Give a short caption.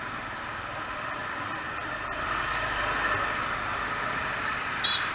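Motorcycle riding slowly through traffic on a wet, flooded road, with a steady mix of engine and road noise that swells and fades.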